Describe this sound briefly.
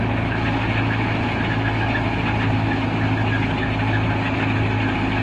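Tractor diesel engine running steadily, belt-driving a stationary wheat thresher. The thresher's drum and fan add a steady rushing noise over the engine's low hum as wheat sheaves are fed through.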